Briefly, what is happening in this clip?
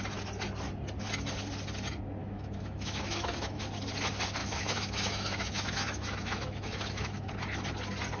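Aluminium foil crinkling and rustling as a foil-wrapped food packet is pulled open by hand, an irregular run of sharp crackles over a steady low hum.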